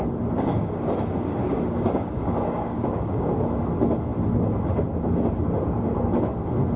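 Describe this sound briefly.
A JR 113 series electric multiple unit running at speed between stations, heard from inside the leading car. The wheels and running gear make a steady rumble with a low hum, and short clicks come again and again as the wheels pass over rail joints.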